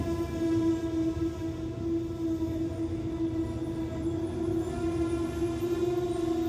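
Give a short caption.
Diesel-hauled express passenger train arriving.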